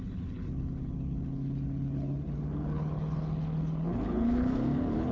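Twin-turbocharged 5.0 V8 of a 2019 Ford Mustang GT, heard from inside the cabin, running low and steady, then revving up about four seconds in and held at higher revs to bring it up to launch RPM at the drag strip start line.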